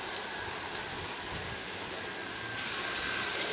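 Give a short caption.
O gauge model streetcar running on outdoor track: a steady rushing hiss of wheels and motor with a faint wavering whine.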